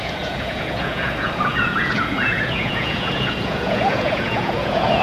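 Wild birds chirping: short, high, falling calls repeated over and over, with a few lower calls about four seconds in, over a faint steady background hiss.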